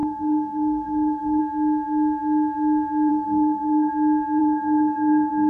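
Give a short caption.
Singing bowl sung by rubbing its rim.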